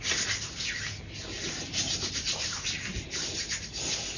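Hands rubbing together, working a few drops of oil blend into the skin: faint, repeated soft swishing strokes starting about a quarter second in.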